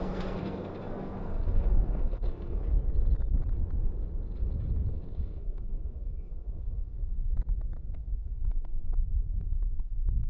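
A Nissan Frontier pickup driving away on a gravel road, its engine and tyre noise fading over the first few seconds. Heavy wind rumble on the microphone follows.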